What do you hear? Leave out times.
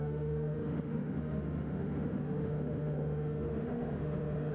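Sport motorcycle engine running at a steady cruise in freeway traffic, heard from the rider's camera over road and wind noise.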